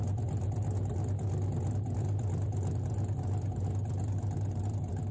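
Exhaust of a 2002 Camaro SS's LS1 V8 idling, heard from behind the car. It has a BTR Stage 1 cam, long-tube headers and a true dual exhaust.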